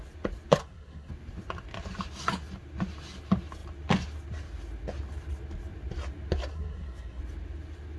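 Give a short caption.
A hand kneading soft pumpkin and glutinous-rice-flour dough in a plastic bowl, making irregular knocks and pats as the dough is pressed and slapped against the bowl.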